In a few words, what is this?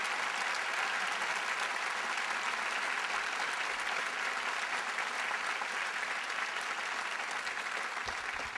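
applause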